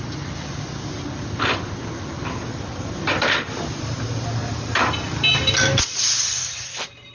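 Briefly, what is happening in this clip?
Compressed air hissing into a car tyre on a tyre-changing machine while the bead is being seated, over a steady low hum, growing louder with several sharp snaps.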